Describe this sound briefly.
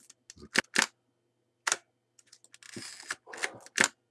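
A Kiev-6S medium-format SLR being worked by hand: a series of sharp mechanical clicks and clacks from its diaphragm and shutter mechanism.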